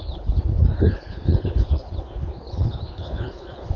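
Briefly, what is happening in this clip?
Wind buffeting the microphone in irregular gusts, with small birds singing continuously in the background.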